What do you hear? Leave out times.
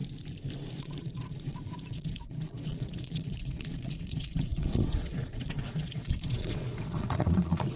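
Thin stream of water trickling from an outdoor brass tap, running into a plastic bottle.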